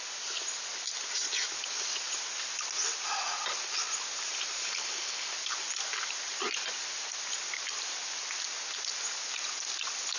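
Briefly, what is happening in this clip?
Close-up eating sounds of noodles: slurping and chewing with many short wet clicks and smacks, and a few longer slurps.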